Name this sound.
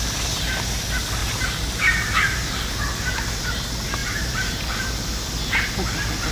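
puppy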